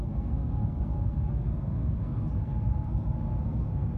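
Cabin noise inside the Shanghai Maglev train as it runs: a steady, loud low rumble with a faint high steady whine above it.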